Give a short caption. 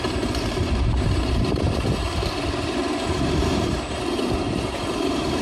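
Cordless drill motor running under load as it drives a screw into a corrugated galvanized steel roof sheet.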